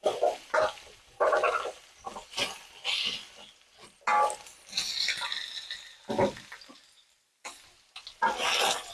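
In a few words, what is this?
stir-frying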